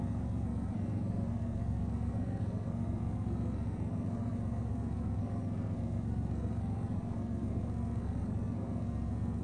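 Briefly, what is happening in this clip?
Electrolux EWT1567VIW top-loading washing machine running: a loud, steady motor hum and drum rumble.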